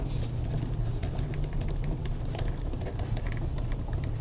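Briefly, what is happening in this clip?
Pen writing on graph paper: a run of light scratches and small ticks from the pen strokes, over a steady low hum.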